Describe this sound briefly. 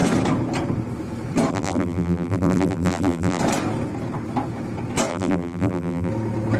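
Excavator's diesel engine running steadily as its bucket digs and scrapes stony soil, with frequent irregular knocks and scrapes of stones and the steel bucket.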